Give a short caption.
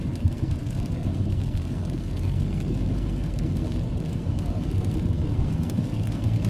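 Steady low rumble of a car's engine and tyres on a wet road, heard from inside the cabin while it creeps through traffic in the rain, with rain and the windscreen wiper on the glass.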